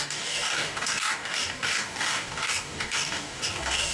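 Plastic Rubik's Cube clicking as its layers are turned quickly by hand: a fast, uneven run of short clicks, several a second.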